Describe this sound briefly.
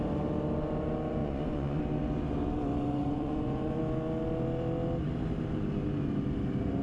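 Motorcycle engine running under way.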